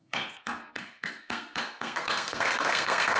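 Hand clapping: single sharp claps about three a second at first, quickening and thickening into steady applause.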